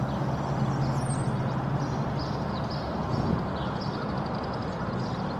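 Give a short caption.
Steady outdoor rushing noise with a low hum, over which birds chirp in short bursts, and two long even trills sound.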